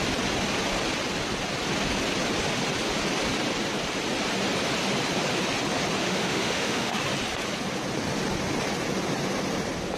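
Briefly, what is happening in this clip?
Steady rushing of a stream, with a higher sizzling hiss over it for most of the stretch from potato cubes frying in olive oil in a metal pan over a wood fire.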